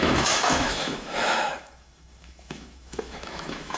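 Scuffing and rustling with a few light knocks, from someone moving about a cluttered room; it falls almost quiet a little past halfway, then faint scuffs and clicks resume.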